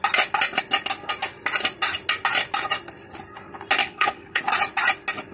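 Metal utensil scraping and tapping on a ceramic plate as spices are pushed off it into a plastic box of boiled potato cubes: a quick run of light clicks and scrapes, pausing for about a second past the middle.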